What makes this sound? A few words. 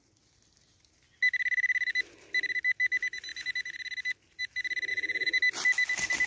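metal detector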